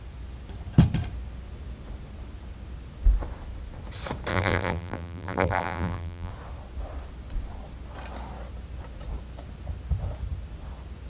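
Plastic LEGO pieces being handled: a sharp click about half a second in, a low knock, then a couple of seconds of rustling and rattling plastic, followed by scattered small clicks.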